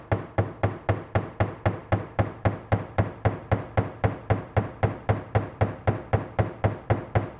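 Rapid, even taps of a small plastic-tipped hammer, about four a second, driving a brass bushing into the eye of a classic Mopar E-body door hinge to seat it snugly.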